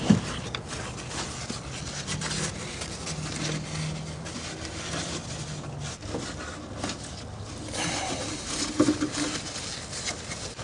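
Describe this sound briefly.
Scattered light clicks and knocks of hands handling plastic connectors and fuel-line fittings in a car's engine bay, with paper napkins rustling, over a faint low hum that comes and goes.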